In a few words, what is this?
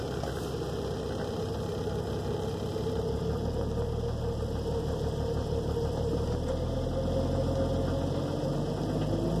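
diesel engine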